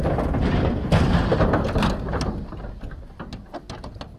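A pronghorn is pushed into an aluminium livestock trailer, with loud scuffling and thumping against the trailer. From about three seconds in come a run of sharp metallic clicks and knocks as the trailer door is swung shut and latched, the loudest knock near the end.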